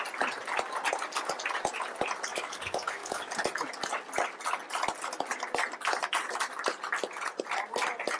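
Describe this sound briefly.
Audience applauding.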